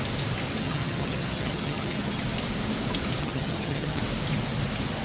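Water dripping and splashing steadily onto a soaking-wet, mossy rock wall: many small drop ticks over a steady hiss.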